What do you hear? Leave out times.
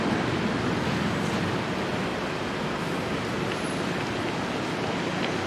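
Steady city street traffic noise, an even rumble and hiss with no single vehicle standing out.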